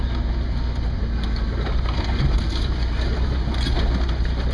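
Ford Bronco crawling over a rough dirt track, heard from inside the cab: a steady low engine and drivetrain rumble with the tyres crunching over dirt, sticks and leaves. Branches scrape along the truck near the end.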